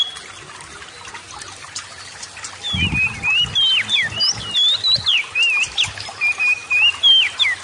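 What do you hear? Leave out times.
Oriental magpie-robin (kacer) singing: five bouts of rapid, sliding whistled notes with short pauses between them, over a steady trickle of water.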